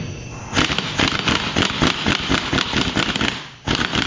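Pneumatic impact wrench hammering as it runs the top nut down onto a coilover strut. It starts about a second in, stops briefly near the end, then hammers again.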